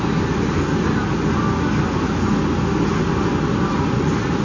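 Steady rushing hum of a room ventilation system.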